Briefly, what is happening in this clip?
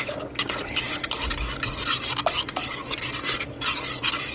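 A spoon stirring a thick cream-soup and milk sauce in a stainless steel pot, scraping and clicking against the pot's sides and bottom in quick, continuous strokes.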